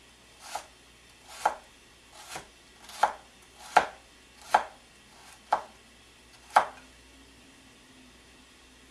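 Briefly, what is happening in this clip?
Kitchen knife chopping carrot into matchstick strips on a cutting board.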